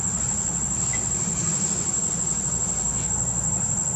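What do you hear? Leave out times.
Steady, high-pitched drone of insects, one constant tone.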